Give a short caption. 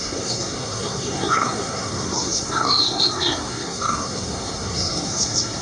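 Birds calling: scattered short, high chirps and whistles.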